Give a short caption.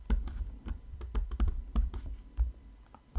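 Stylus tapping and scratching on a tablet screen during handwriting: a quiet, irregular string of light clicks with soft low knocks.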